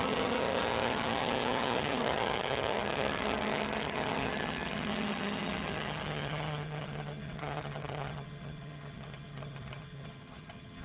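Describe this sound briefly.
Citroën AX engine heard from inside the car on a quarter-mile drag run: idling and revved on the line.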